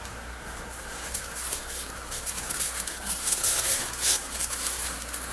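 Tissue paper rustling and crinkling as hands fold it back inside a cardboard gift box, in short irregular crackles that are busiest about three and a half seconds in, over a low steady hum.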